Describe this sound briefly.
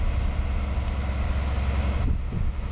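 Wind buffeting the microphone.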